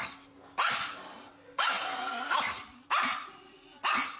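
Chihuahua barking at a toy megaphone held up to it: about six sharp, loud barks, a half second to a second apart.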